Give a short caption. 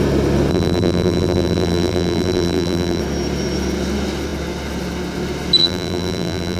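Cars driving past on a road.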